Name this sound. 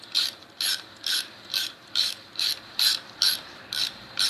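ratchet wrench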